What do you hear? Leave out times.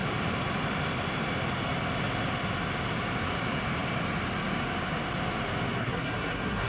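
Two Rosenbauer Panther 8x8 airport crash tenders, each powered by twin Volvo inline-six engines, running steadily while their Stinger booms are raised hydraulically.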